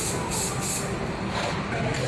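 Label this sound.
hair dryer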